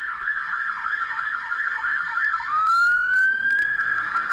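Emergency vehicle siren on a city street, in a fast yelp of about four rising-and-falling sweeps a second. Just past halfway it switches to one long slow rising wail, then goes back to the fast yelp near the end.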